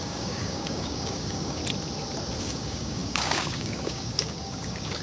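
Low rumble of wind and handling noise, with scattered rustles and clicks from someone moving through brush, and a brief rushing swish about three and a half seconds in.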